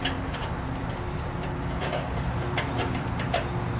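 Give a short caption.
Irregular small metallic clicks and clinks of a wrench and screwdriver working a valve adjusting screw and locknut on a VW Beetle's rocker arm, with a steady low hum underneath.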